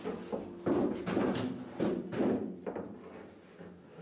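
Floor boarding sheets and a wooden stepladder being handled and set down on the floor timbers: a run of knocks and bumps, most of them between about one and three seconds in.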